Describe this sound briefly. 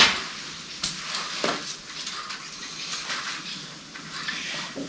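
A horse being handled: irregular knocks and clatter of hooves shifting on a hard floor and the fittings of a rope halter and lead rope.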